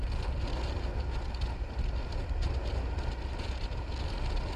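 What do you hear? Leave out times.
Piaggio MP3 500 scooter riding along a road: steady wind rush and low rumble on the handlebar-mounted microphone, with the engine and tyre noise underneath.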